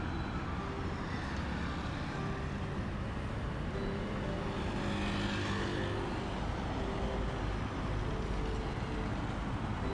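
Street traffic, a steady rumble with one vehicle passing close by, swelling and fading about halfway through.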